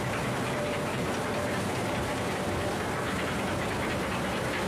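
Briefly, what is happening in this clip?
Log flume ride running: a steady mechanical rattle and rumble from the ride's boat and track, unbroken throughout.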